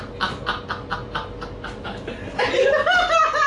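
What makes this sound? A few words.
laughter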